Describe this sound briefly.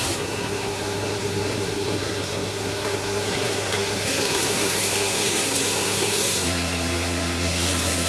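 An engine idling steadily.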